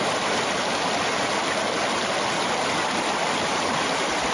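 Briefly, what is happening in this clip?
Shallow river rippling steadily over cobbles and small riffles, an even, unbroken rush of water.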